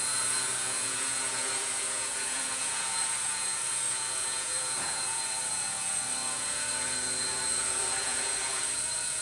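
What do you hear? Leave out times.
Blade mCP X micro collective-pitch RC helicopter hovering, its electric motors and rotor blades giving a steady whine of several tones that waver slightly in pitch as the pilot works the throttle. It is running at almost full throttle to hold the hover.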